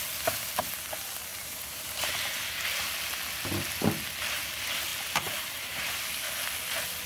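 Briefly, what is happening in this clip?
Chili, lemongrass and garlic paste sizzling in hot oil in a wok, stirred with a metal spatula that scrapes and taps the pan now and then.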